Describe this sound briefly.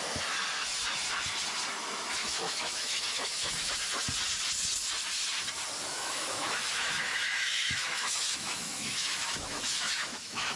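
Compressed-air blow gun blowing off a race car's engine bay.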